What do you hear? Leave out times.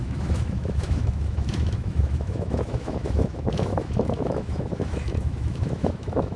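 Interior of a moving MAN A91 12-metre bus: a steady low rumble from the engine and road, with frequent short rattles from the cabin fittings.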